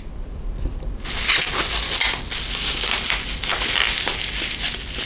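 Bubble wrap crinkling and crackling as it is cut open and pulled apart by hand. A single sharp click comes right at the start; from about a second in, the crackling is dense and continuous.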